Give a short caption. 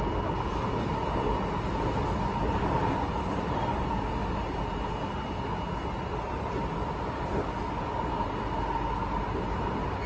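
Inside a C751B MRT train running between stations.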